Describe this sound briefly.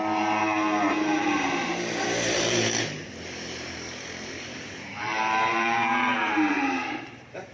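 Cattle mooing.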